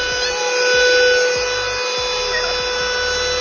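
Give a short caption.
Electric mixer grinder running steadily with a whine, grinding a gravy paste in its steel jar.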